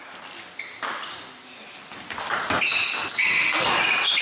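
Sports shoes squeaking on a sports hall floor: a run of short, high squeaks in the second half, over faint background voices.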